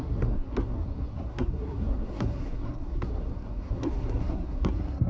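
Strong storm wind rumbling and buffeting on the microphone, with sharp irregular ticks about twice a second, like rain striking the glass, and the low drone of heavy trucks on a wet highway.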